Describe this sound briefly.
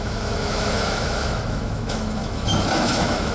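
Long-reach demolition excavator's diesel engine and hydraulics running steadily, with intermittent crunches and knocks as its crusher jaws break concrete wall and sheet metal.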